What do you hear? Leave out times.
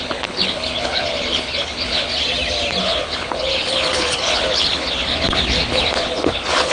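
Morning chorus of many birds singing and chirping at once: a dense high twitter, with a lower call repeating underneath. A few sharp clicks cut through it.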